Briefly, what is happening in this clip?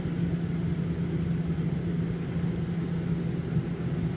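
Cabin noise inside a Bombardier Dash 8 Q400 turboprop in flight: the steady drone of its Pratt & Whitney PW150A engines and six-bladed propellers, with a strong low hum that holds even throughout.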